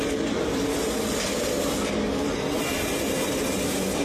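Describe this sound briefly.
MotoGP race-bike engine running steadily at low revs, a constant pitched drone, with a few light clicks over it.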